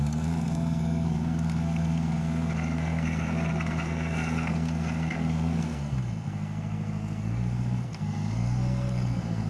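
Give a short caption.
Diesel engine of a Schwing Stetter SLM 2200 self-loading concrete mixer revving up and dropping back several times as the machine works its loading shovel.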